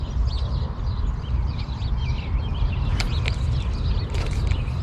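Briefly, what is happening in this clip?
Several birds chirping over a low steady rumble, with a couple of faint clicks.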